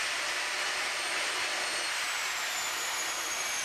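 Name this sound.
gas turbine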